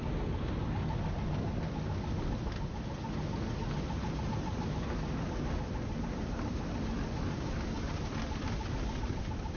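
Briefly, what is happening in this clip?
Massey Ferguson 86 combine harvester running at work, its engine and threshing machinery making a loud, steady mechanical din heard from the driver's seat.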